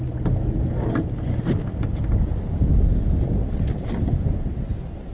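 Wind rumbling on the microphone, with a few short splashes and knocks as a hooked largemouth bass is landed at a kayak.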